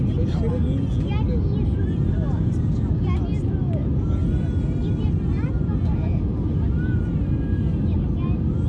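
Steady low cabin noise of an Airbus A320 on approach, engines and airflow heard from inside the passenger cabin, with passengers talking indistinctly over it.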